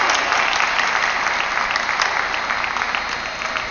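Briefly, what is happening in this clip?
Audience applauding in an ice rink after a figure skating programme, a patter of many hand claps that slowly fades.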